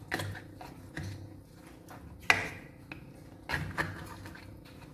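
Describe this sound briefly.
Spatula clicking and scraping against a wok as fish pieces are stirred in a thin curry gravy: scattered light knocks.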